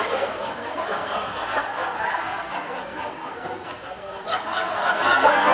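Audience laughter at a comedy bit, easing off in the middle and swelling again about four and a half seconds in.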